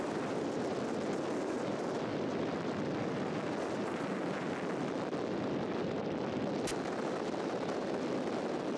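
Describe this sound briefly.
Strong gusty wind roaring steadily and buffeting the microphone.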